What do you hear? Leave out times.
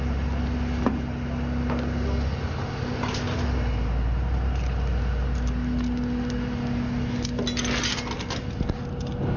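Peterbilt rollback tow truck's diesel engine running steadily, with metal clinks and rattles of chains and hooks being handled at intervals.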